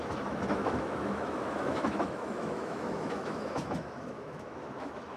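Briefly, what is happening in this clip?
Miniature steam railway train with its open passenger carriages rolling along the track: a steady wheel-on-rail noise broken by a handful of sharp clicks from the rail joints.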